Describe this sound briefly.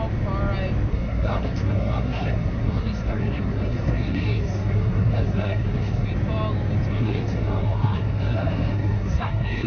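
Tractor-trailer diesel engine and road noise droning steadily inside the cab at highway cruising speed, with a quieter voice in the background.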